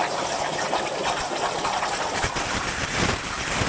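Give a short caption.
TruCut CNC plasma table's torch cutting 3/16-inch steel diamond plate. The plasma arc makes a loud, steady, harsh hiss that starts suddenly as the arc strikes.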